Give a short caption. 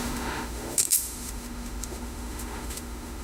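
Small handling noises of pliers and a plastic zip tie.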